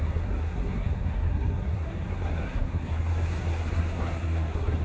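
Wind buffeting the microphone on the bow of a moving boat, a steady loud low rumble, over the rush of choppy sea water.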